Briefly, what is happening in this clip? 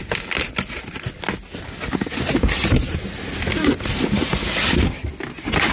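Corrugated cardboard boxes being torn open and handled: irregular ripping, rustling and knocks, with a few longer tearing sweeps.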